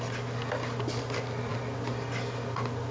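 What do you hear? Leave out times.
Small plastic clicks and scratches as a pointed pick is worked into the seams of a Sunvell T95k Pro TV box's plastic case, with a couple of sharper clicks.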